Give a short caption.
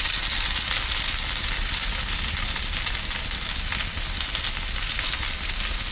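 Broccoli and cauliflower fritter mixture frying in coconut oil in a hot frying pan: a steady sizzle that swells a little now and then, with a few light clicks.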